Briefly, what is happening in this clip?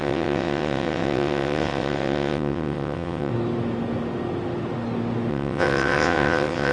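Heavy diesel construction machinery running.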